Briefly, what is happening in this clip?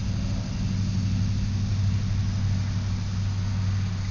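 Aerosol spray paint can hissing as paint is sprayed onto a steel yard cart, over a louder steady low hum.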